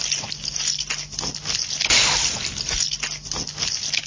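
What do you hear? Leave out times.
Wet mud squelching and squishing.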